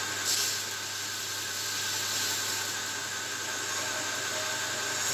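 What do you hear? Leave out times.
Belt grinder's electric motor humming steadily while a forged steel spear head is ground against the abrasive belt, a rough rasping hiss that eases off and comes back as the blade is lifted and pressed again.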